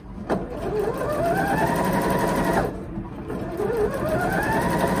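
Janome 1050DC computerized sewing machine stitching a straight seam in two runs. Each time the motor whine rises in pitch as it speeds up, then holds steady. The first run stops about three seconds in, and the machine starts again half a second later.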